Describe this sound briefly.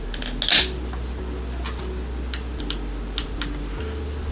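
Aluminium beer can being opened: a few light clicks as a finger works the pull-tab.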